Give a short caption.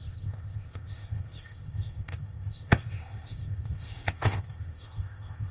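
Several sharp clicks over a steady low rumble, with small birds chirping repeatedly in the background.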